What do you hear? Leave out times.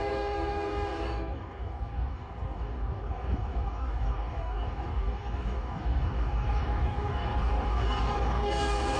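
BNSF diesel freight locomotive sounding its multi-chime air horn.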